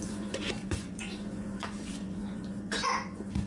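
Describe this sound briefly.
A kitchen knife chopping garlic on a wooden cutting board.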